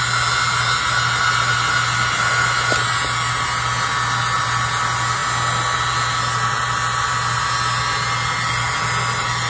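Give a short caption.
Electric hair dryer running steadily: a continuous airy rush over a motor hum, blowing wet acrylic paint outward on the canvas to open it into a bloom.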